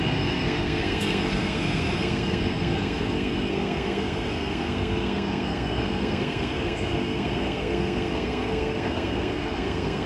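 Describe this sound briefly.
Boeing 767-300ERF's jet engines rumbling steadily in the distance as the freighter climbs away after takeoff.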